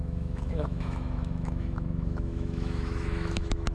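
A motorboat engine running steadily with an even low hum, and a few sharp clicks near the end.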